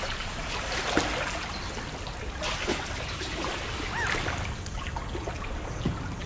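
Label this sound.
waves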